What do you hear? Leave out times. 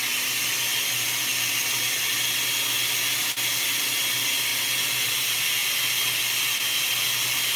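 Countertop blender switching on and running steadily at full speed, puréeing bananas with water.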